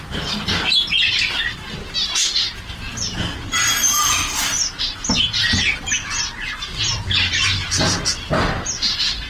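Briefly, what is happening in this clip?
A colony of zebra finches chirping and calling, many short overlapping chirps without pause, with wings fluttering now and then.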